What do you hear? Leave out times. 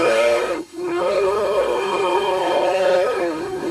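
Steam train sound: a steady rhythmic chugging rumble with regular clicks.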